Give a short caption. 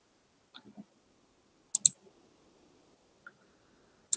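Computer mouse clicking.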